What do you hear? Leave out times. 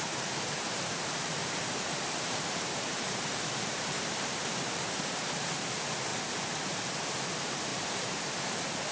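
Water rushing steadily over a river weir's sloping concrete spillway, a loud, even wash of white water.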